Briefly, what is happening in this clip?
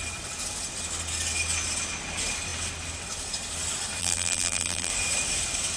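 Loaded yellow engineering-train hopper wagons rolling slowly past, with a steady low rumble and a thin, steady high-pitched whine running under it.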